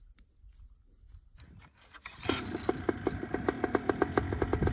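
Paramotor's two-stroke engine starting: it catches suddenly about two and a half seconds in and then runs with an even beat of about eight pulses a second.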